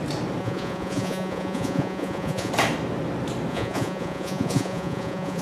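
Light metallic clicks and rattles of a road bike's chain and rear wheel being handled as the wheel is fitted back into the frame, with one sharper click about two and a half seconds in, over a steady low hum.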